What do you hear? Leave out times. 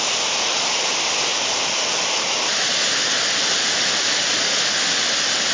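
Steady rush of a waterfall pouring over stepped rock ledges into whitewater.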